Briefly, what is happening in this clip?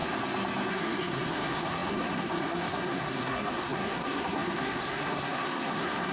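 Waste-tyre strip-cutting machine running steadily, its motor-driven rollers pulling a tyre through the blade and cutting it into a continuous rubber strip.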